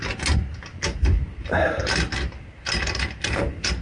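Irregular metallic clicks and knocks from a sliding door's metal hanger bracket and latch being worked by hand, as the door is jiggled to free it from its overhead rail.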